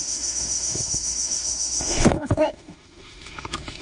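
Insects trilling in a steady, high, finely pulsing chorus. About two seconds in, a loud knock cuts the chorus off, and a few light clicks follow.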